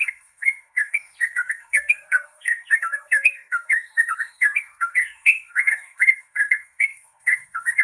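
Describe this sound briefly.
Yellow-vented bulbul (trucukan) calling.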